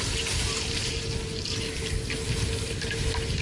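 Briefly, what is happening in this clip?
Milk pouring in a steady stream into an aluminium karahi, splashing into the milk already pooled in the pan.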